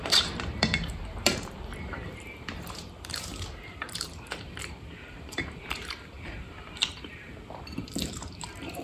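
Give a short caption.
Close-miked chewing and mouth sounds of a person eating rice and dal by hand, with scattered wet clicks and smacks and soft squishes of fingers mixing food on the plate.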